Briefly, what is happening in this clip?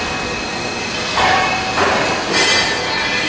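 Jeffer JF-200 carbide tool grinder's wheel running.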